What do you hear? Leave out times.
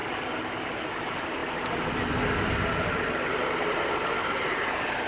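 Parked FDNY ambulances and a rescue truck with their engines idling, a steady heavy engine hum.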